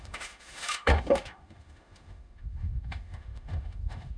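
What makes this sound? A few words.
scraping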